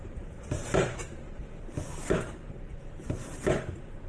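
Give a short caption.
Chinese cleaver slicing bitter gourd on a bamboo cutting board.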